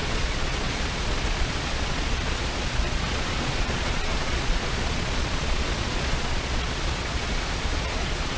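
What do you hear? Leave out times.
Steady, even hissing noise with a low rumble underneath and no distinct events.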